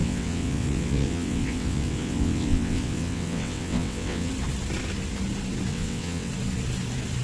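Steady sizzling hiss of pork cooking in a samgyupsal grill pan, with a low hum underneath.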